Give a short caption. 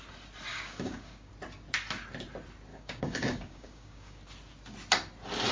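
Scattered knocks and clicks from handling a large-format inkjet printer and its print-head carriage.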